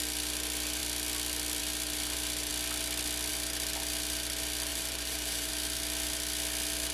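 Starbucks Barista (Saeco) espresso machine's vibratory pump buzzing steadily as it pushes water through the brew head into the cup, priming the pump to clear air from the system.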